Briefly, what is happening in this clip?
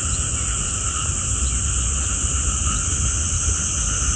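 Steady insect chorus: a continuous high-pitched buzz over a fainter, lower buzzing band.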